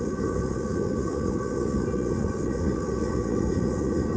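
Slipway cable winches running steadily, their electric motors and reduction gears turning the cable drums to lower a heavy fishing boat down the rails: a loud, even low hum with a steady gear whine above it.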